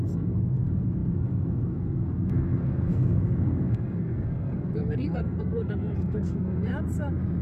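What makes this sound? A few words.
car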